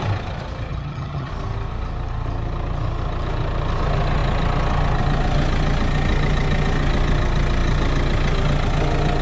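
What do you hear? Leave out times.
Renault Megane's 1.5 dCi four-cylinder diesel engine running, heard from close beneath the car.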